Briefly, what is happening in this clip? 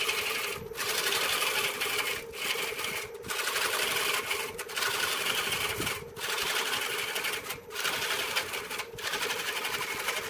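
Wood lathe running with a hand-held turning tool cutting into a spinning wooden blank: a continuous scraping cut over the motor's steady hum.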